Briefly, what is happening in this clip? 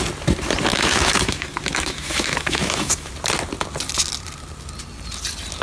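Plastic soil bag crinkling and rustling as it is handled.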